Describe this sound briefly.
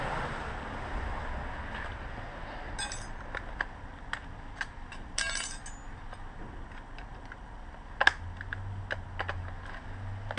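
Handling noise from tools and a new reciprocating saw blade: a few sharp knocks, light metallic clinks and rustling.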